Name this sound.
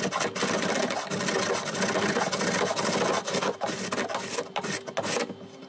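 hand plane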